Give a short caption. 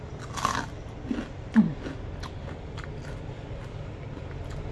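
Crunchy bites and chewing of deep-fried chicken skin in a tapioca-flour crust.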